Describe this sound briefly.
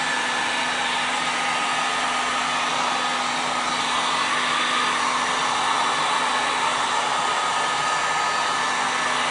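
A few knocks.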